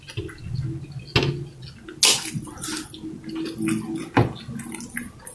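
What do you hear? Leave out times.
Metal fork clicking and scraping against a plate of food, with quiet chewing between: a scatter of light clicks.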